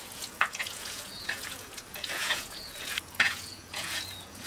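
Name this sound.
hand mixing food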